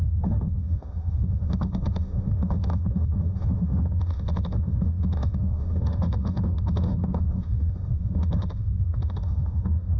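Steady low rumble with clusters of short rattling clicks, typical of wind and road vibration on a camera riding on a bicycle.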